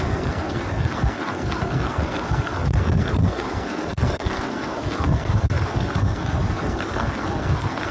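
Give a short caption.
The Millwright hand coffee grinder being cranked continuously, its burrs crunching through coffee beans, hard work at this grind.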